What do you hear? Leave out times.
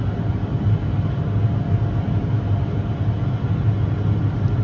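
Steady low background rumble with a faint hum above it, unchanging throughout, with no distinct events.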